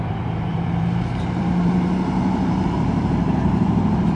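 A motor vehicle's engine running steadily as a low hum, growing a little louder about a second in.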